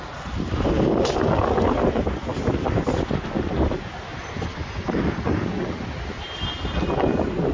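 Wind buffeting the microphone in uneven gusts out on a high-rise balcony, a rough low rumble that swells and eases.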